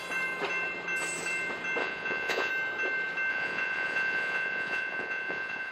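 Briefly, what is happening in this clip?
Passenger cars rolling past close by, wheels clacking irregularly over the rail joints under a steady high-pitched ringing tone.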